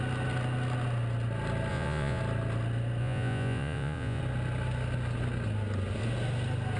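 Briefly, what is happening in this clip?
Yamaha Viking side-by-side's engine running steadily as it drives through long grass, with tyres rolling through grass and brush.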